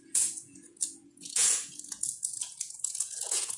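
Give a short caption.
Plastic shrink wrap on a DVD case being slit with a small blade and peeled off. Scattered clicks and taps of the plastic case come first.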